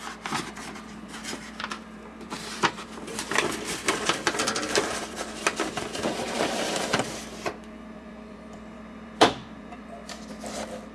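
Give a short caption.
Paper being handled and clicked into a Panasonic KX-P1080i 9-pin dot matrix printer, a run of sharp clicks and rattles.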